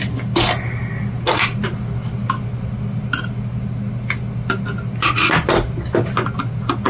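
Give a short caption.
Die-cast metal toy cap gun being unscrewed and taken apart with a screwdriver: scattered sharp clicks and clacks of small metal and plastic parts.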